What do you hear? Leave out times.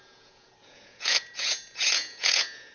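Cordless power driver turning the lock screw of a mechanical mini excavator quick hitch to lock a rake attachment's pin in place.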